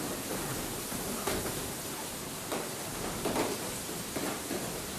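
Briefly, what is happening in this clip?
Water mill heard from inside: a steady rush of running water with irregular knocks and clatter from the mill machinery.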